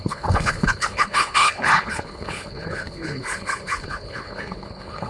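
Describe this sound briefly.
Mixed poultry flock of Muscovy ducks, chickens and geese pecking at rice.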